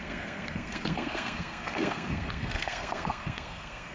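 A few small splashes of shallow pond water as a largemouth bass is released by hand and swims off, over steady wind buffeting the microphone.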